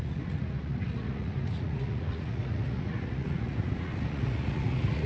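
Steady street traffic noise from motorbikes and cars on a city road, a low, even rumble.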